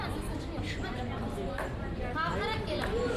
Berlin, Kotti, Bodegga di Gelato - Bodegga di Gelato, 15.07.07, 21:30
Eisdiele, Abend, ruhiger Winkel an einem unruhigen Ort
ice cream parlour, quiet corner at an unquiet place